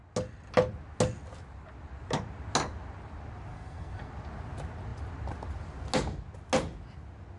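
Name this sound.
hammer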